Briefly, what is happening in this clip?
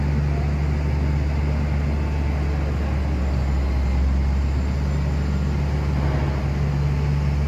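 Heavy diesel truck engines running with a steady low drone.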